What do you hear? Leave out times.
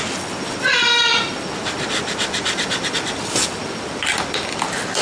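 Felt brush tip of an alcohol marker rubbing on paper in quick back-and-forth strokes, filling in colour swatches.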